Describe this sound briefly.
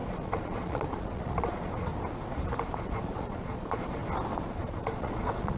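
Footsteps on a dirt and gravel path.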